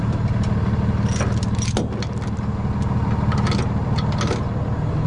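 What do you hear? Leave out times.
Rollback tow truck's engine running steadily.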